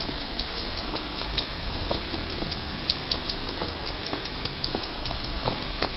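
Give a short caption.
A European hedgehog feeding at a shallow metal dish.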